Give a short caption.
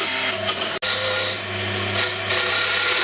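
Wood lathe running with a turning tool cutting a spinning wood blank: a steady motor hum under a loud scraping cut that breaks off briefly several times as the tool is lifted and re-engaged.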